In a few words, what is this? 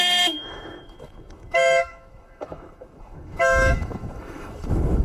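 motorcycle horn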